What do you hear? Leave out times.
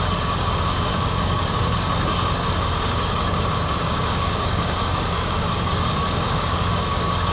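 Vehicle engine idling steadily with a constant high whine over a low hum.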